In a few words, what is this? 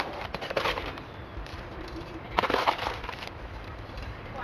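water splashing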